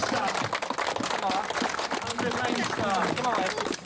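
A crowd applauding: dense, continuous hand-clapping with voices mixed in.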